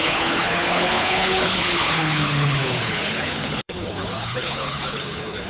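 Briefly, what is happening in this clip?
Classic Ford Escort engines revving hard as the cars drift through the corners, their pitch rising and falling.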